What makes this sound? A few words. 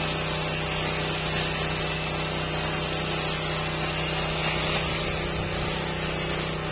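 sheep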